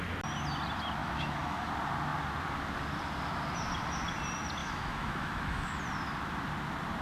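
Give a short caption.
Steady outdoor background noise with a low rumble, with a few short, high bird chirps here and there.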